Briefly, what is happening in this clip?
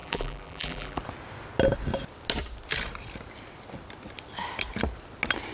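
Husqvarna camp hatchet chopping and splitting small firewood into kindling: sharp, irregular chops of the blade into the wood, some in quick pairs.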